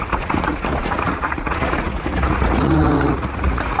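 Downhill mountain bike rolling fast over a loose, rocky trail: a steady rumble of tyres on stones and gravel with many clattering knocks and rattles from the bike. A short steady tone sounds about two and a half seconds in, and the noise stops suddenly shortly before the end.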